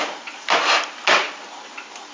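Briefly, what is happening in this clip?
Computer mouse being clicked.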